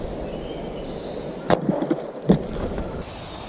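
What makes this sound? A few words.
air rifle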